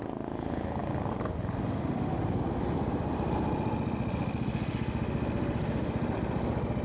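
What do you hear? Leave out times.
Go-kart engine running, heard from the driver's seat.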